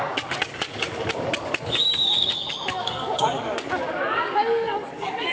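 Handball bouncing and slapping on a sports hall floor in quick knocks, then one referee's whistle blast about two seconds in, lasting about a second. Players' voices echo in the hall throughout.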